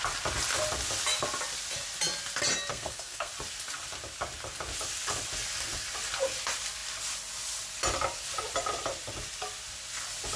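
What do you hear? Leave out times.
Raw shrimps sizzling in hot oil in a nonstick wok.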